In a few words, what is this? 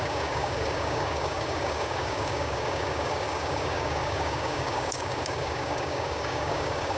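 hiss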